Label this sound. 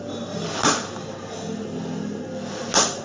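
hand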